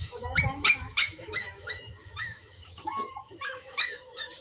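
A dog yipping and whining in a quick run of short, high calls, about three a second, with a dull knock at the very start.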